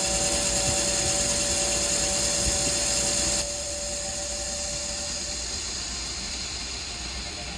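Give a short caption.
Lathe taking a facing cut on a chrome-plated 1045 steel disc with a carbide insert: steady cutting hiss with a steady whine over the running lathe.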